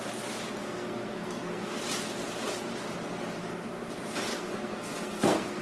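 Steady background hum of machinery with a few faint clatters, and one louder knock about five seconds in.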